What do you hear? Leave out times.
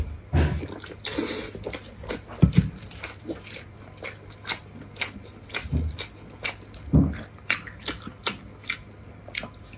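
Close-miked eating sounds: wet, sticky chewing, lip-smacking and soft bites into saucy food, a rapid, irregular run of sharp mouth clicks with a few duller thuds.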